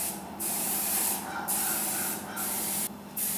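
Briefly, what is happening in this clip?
Aerosol spray-paint can spraying black paint onto car trim in several long bursts over the first part.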